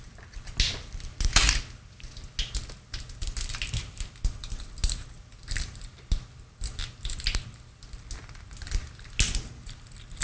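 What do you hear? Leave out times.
Yellow insulating tape and paper being peeled and torn by hand off the windings of a small transformer from a UPS: irregular crackling and short ripping sounds.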